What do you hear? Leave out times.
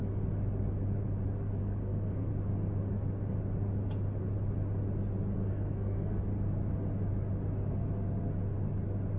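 Steady low hum inside the passenger cabin of an E3-series Shinkansen train.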